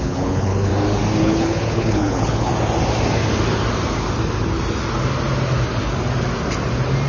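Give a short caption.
Road traffic.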